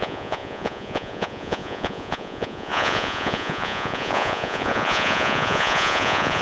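Steady rhythmic clapping at an ice hockey rink, about three claps a second, stopping about two and a half seconds in. Then a steady hiss of skates scraping the ice and general arena noise as play gets going.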